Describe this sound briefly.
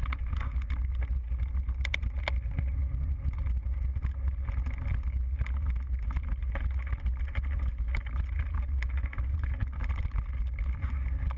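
Mountain bike ridden over a rough dirt trail, heard through a bike-mounted GoPro: a steady low rumble of wind and vibration, with scattered short rattles and clicks from the bike and mount jolting over the ground.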